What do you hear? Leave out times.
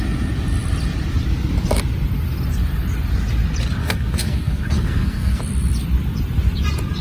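Wind buffeting the microphone outdoors: a steady, uneven low rumble, with a few faint light clicks.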